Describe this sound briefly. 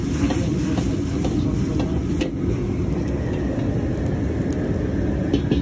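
A commercial wok burner runs steadily under a steel wok of hot, steaming liquid that sizzles and bubbles.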